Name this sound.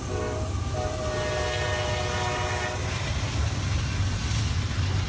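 train horn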